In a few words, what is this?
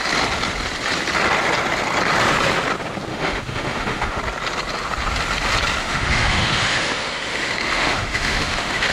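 skis on snow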